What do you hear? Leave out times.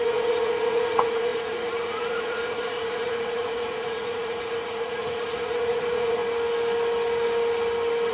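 A steady hum on one even, mid-pitched tone, with a few faint clicks.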